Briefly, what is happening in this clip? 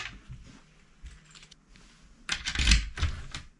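Clicks and knocks from handling a wire clothes hanger and the wooden wardrobe it hangs in.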